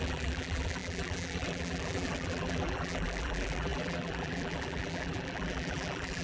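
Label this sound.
street traffic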